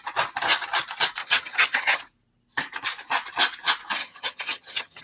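Scissors cutting a sheet of paper into strips: a quick run of crisp snips with paper rustle, broken by a short pause about halfway through.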